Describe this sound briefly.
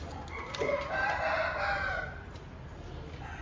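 Three drawn-out animal calls.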